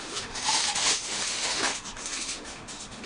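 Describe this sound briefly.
Plastic wrapping crinkling and rustling as it is handled and pulled from a fabric tool bag.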